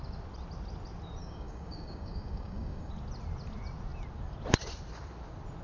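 Birds chirping in the background, then about four and a half seconds in, a single sharp crack as a golf club strikes a teed-up ball on a tee shot.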